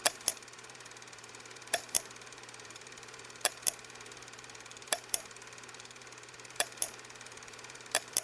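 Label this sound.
wind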